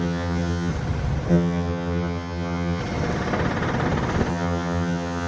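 Wind buffeting the microphone in a low, gusty rumble over the rush of the sea along the hull of a sailing ship under way.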